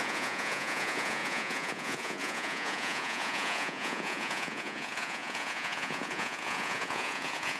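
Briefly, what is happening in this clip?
Dense, continuous crackling and banging of Chinese New Year firecrackers and fireworks going off together.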